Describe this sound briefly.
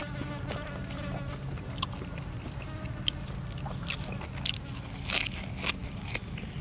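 A person eating blanched squid with raw vegetables, chewing with irregular crisp crunches. A steady low hum runs underneath.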